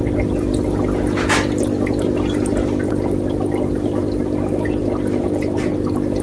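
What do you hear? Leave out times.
Water trickling and splashing in a fish tank over a steady low hum, with a few short splashes.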